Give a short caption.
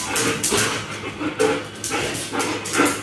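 Two golden retrievers play-fighting, with short, irregular bursts of dog vocal noise and scuffling.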